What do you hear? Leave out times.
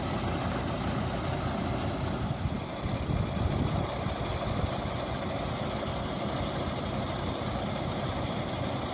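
Heavy truck engine running steadily, powering the hydraulic arms of a Hammar side-loader as they lower a shipping container onto its pads.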